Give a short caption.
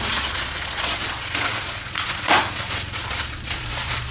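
A small taped cardboard box and its paper wrapping being cut and torn open by hand: crinkling and tearing, with a few sharp clicks and snaps.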